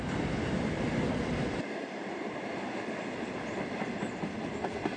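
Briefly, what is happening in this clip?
A freight train's wagons rolling past, a steady rumble with wheels clacking over rail joints.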